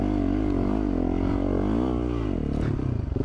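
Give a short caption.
Yamaha WR four-stroke single-cylinder enduro motorcycle engine running under way, its revs rising and falling continually, with a few brief knocks.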